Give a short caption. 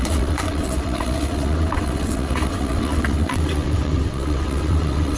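Kitchen prep sounds: a wooden spoon scraping and tapping against a small glass bowl, with scattered light clinks as seasonings and sauces go in and are stirred, over a steady low hum.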